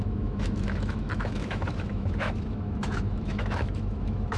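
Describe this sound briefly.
Bottled drinks being handled and set onto cooler shelves: irregular knocks, clicks and scrapes over a steady background hum.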